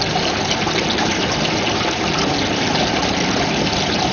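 Steady, even outdoor background hiss with no distinct event.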